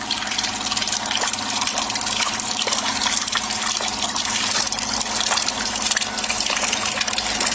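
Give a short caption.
Water splashing and churning steadily as a paddle wheel spins through a tub of water, with a steady hum underneath.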